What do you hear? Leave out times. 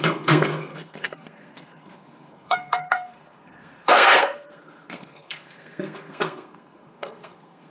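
Stainless steel barbecue being taken apart for scrap.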